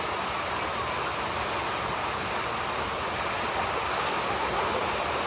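Water rushing and splashing as waves of pool water surge over a low pool edge, a steady rush with no break, a little louder about four and a half seconds in.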